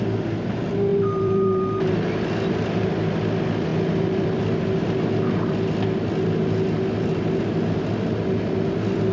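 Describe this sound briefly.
Skid steer loader running steadily, heard from inside its cab.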